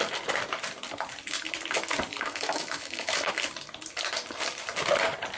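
Small plastic toy figures and clear plastic packaging handled and rummaged close to the microphone: a dense run of quick clicks, clatters and crinkles, starting just after the opening.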